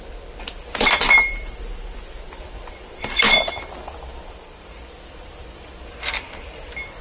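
A few sharp metallic clinks of small metal tools during soldering work: a quick cluster with a short ring about a second in, a single louder clink midway, and a faint one near the end.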